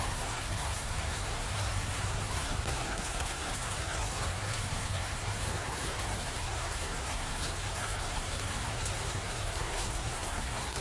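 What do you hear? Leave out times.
Steady rain falling and pattering on surfaces.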